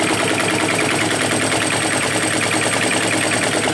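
Hu SH-02 flame licker (vacuum) engine running, with a fast, even clicking clatter. It keeps going only because the burner flame sits at just the right spot, where half a millimetre makes a difference.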